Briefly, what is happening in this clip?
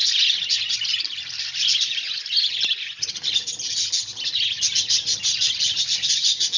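Budgerigars chattering and chirping continuously, a dense, busy warble with a few brief lulls.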